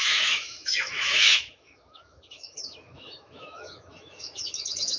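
Two hissy scraping bursts in the first second and a half as a spoon stirs meat-and-taro curry in the pot. Small birds chirp throughout, with a quick run of repeated high chirps near the end.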